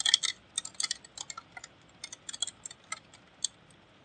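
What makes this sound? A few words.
rain drips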